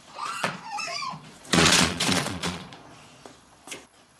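A short pitched, wavering call, then a loud thump about two seconds in that dies away over a second, followed by a few faint clicks.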